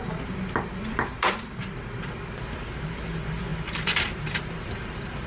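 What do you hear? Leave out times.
Kitchen knife cutting a block of tofu on a wooden cutting board.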